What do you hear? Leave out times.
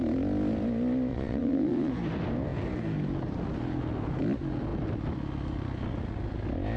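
Dirt bike engine under the rider, revving up and down over and over as the throttle opens and closes.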